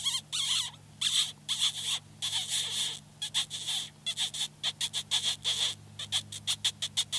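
Mouth squeaking used as a predator call, imitating a distressed rodent to draw in a bobcat. It is a run of high, sharp squeaks: longer ones at first, then quick short ones about three or four a second, stopping just before the end.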